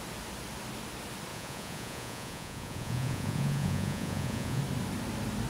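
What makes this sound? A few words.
room tone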